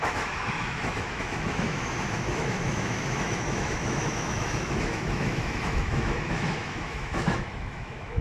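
Keio Inokashira Line 1000-series electric train running close past a station platform: a steady rumble of wheels on the rails, with a few sharp knocks at the start and again near the end.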